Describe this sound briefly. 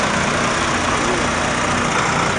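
Volvo FM vacuum tanker truck's diesel engine running as it rolls slowly past.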